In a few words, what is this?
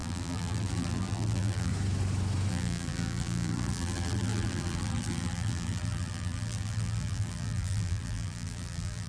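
engine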